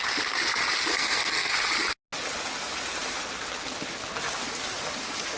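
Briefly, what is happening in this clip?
Fountain jet splashing into its stone basin, the loudest sound, in a take that starts and ends abruptly. Before it, a bird gives a handful of low hooting notes over quiet outdoor ambience.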